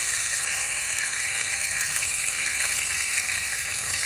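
Hot oil sizzling steadily as chapli kebab patties shallow-fry in a pan.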